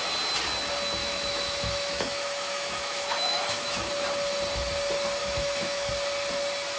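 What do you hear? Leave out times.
Small electric blower motor running steadily with a high whine.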